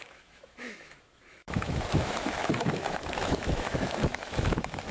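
A second and a half of quiet room tone, then strong gusty wind buffeting the microphone on an open boat cuts in suddenly and carries on.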